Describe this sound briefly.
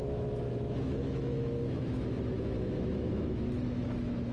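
Motorcycle engines running and revving, their pitch rising and falling as throttles open and close, with several engines heard at once.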